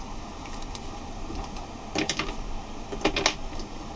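Water-based felt-tip marker scratching over thin paper in short strokes, with two small clusters of light plastic clicks about two and three seconds in as the markers are put down and picked up.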